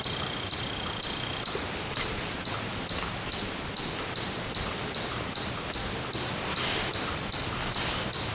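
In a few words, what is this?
ticking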